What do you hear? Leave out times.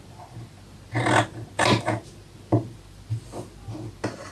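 Scissors snipping through tulle in short, sharp cuts, singly or in quick pairs, with pauses between them as notches are cut into the fabric's corners, along with the light handling of the fabric on a wooden tabletop.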